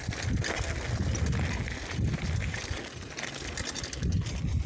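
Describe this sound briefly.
Bicycle ridden over a rough dirt and gravel track: tyre and frame rattle with scattered sharp clicks, and wind buffeting the microphone in low gusts.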